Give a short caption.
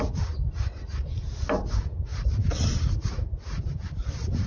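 A knife cutting a tomato on a cutting board, making a run of short, irregular scraping and cutting strokes. Wind rumbles on the microphone underneath.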